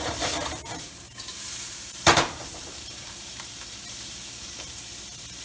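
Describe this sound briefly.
Shrimp sizzling in oil in a nonstick wok, stirred and turned with a spatula, with scrapes of the spatula on the pan.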